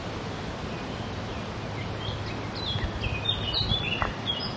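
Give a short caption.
Woodland ambience: a steady background hiss.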